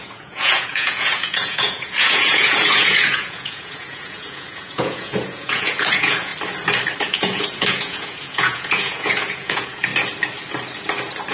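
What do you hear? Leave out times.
Clams in their shells going into a frying pan of hot oil.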